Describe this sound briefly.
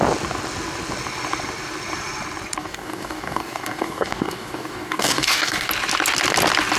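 Bicycle rolling over a gravel track, its tyres crunching on loose stones while the handlebar-mounted camera rattles.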